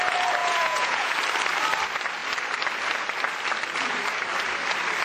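Audience applauding, a dense steady clapping, with a few higher drawn-out tones over it in the first two seconds.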